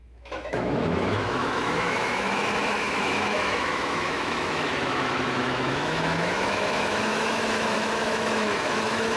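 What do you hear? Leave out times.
Philco countertop blender running, blending a thick pancake batter of flour, milk and eggs.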